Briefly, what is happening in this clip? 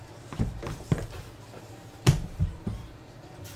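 Shrink-wrap plastic being torn and peeled off boxed trading-card cases, crackling and rustling in irregular bursts, with occasional knocks as the boxes are handled.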